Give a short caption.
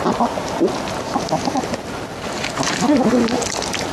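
Chickens clucking now and then as they feed, a few short calls with scattered sharp clicks and taps in between.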